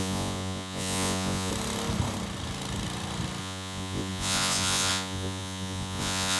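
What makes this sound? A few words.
tiller engine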